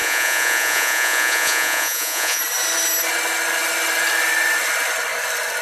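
Band saw running and ripping a half-inch strip off a hardwood board, a steady whine and hiss of the blade cutting that eases off near the end.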